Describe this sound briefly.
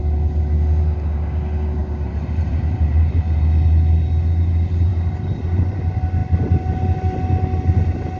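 Claas Jaguar forage harvester and a Fendt tractor with a Pöttinger loader wagon running while chopping maize.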